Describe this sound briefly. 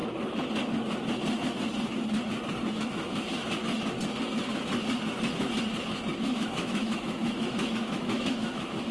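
Passenger train cars rolling fast downhill, heard from the rear of the train: a continuous, even noise of steel wheels on the rails with a steady low drone underneath.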